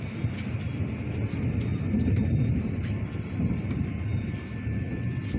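Distant thunder rumbling low and unevenly, swelling about one and a half seconds in, with faint scattered clicks.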